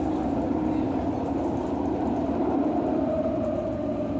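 A London tram running, heard from inside the car: a steady rumble of wheels on rail with a motor whine that drops slightly in pitch near the end.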